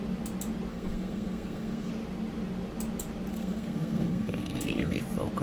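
A steady low hum throughout, with a few faint clicks scattered through it.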